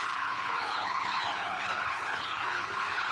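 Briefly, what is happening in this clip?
A large flock of demoiselle cranes calling all at once: a dense, unbroken chorus of many overlapping calls.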